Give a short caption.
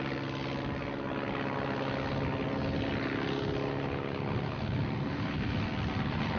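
De Havilland Tiger Moth biplane's inverted four-cylinder engine and propeller, flying aerobatics: the engine note rises and falls in pitch again and again as power and airspeed change through the manoeuvres.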